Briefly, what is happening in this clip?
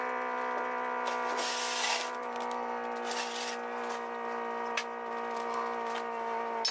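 Scattered metal clinks, rattles and knocks from shop work on an engine and a steel engine hoist, over a steady droning hum.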